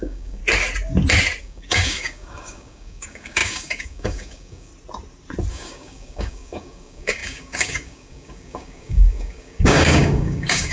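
Scattered clicks and knocks of a knife cutting a jalapeño on a countertop and of pieces being dropped into a plastic blender cup. A louder, longer clatter comes about nine and a half seconds in.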